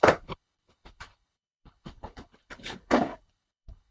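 Knocks and scrapes of 3D-printed PLA bumper sections being handled and pressed together: a string of short, sudden sounds, the loudest near the start and about three seconds in.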